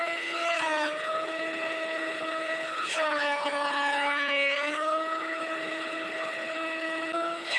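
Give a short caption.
A few faint knocks and clicks.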